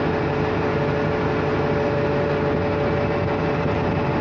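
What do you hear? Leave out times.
Steady mechanical hum of a ship's onboard machinery, heard on deck while the ship lies at anchor. Two steady tones sit over a constant rushing noise.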